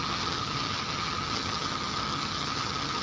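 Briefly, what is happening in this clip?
Tractor-driven multicrop thresher running steadily under load while threshing mustard.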